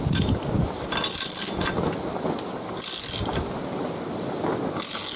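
Socket ratchet on the crankshaft snout of a 308 small-block V8, turning the bare crank in its freshly oiled and torqued main bearings, with the pawl clicking in three short bursts roughly two seconds apart as the handle swings back. The crank is being turned over by hand to check that it spins freely, with no binding or noise from the bearings.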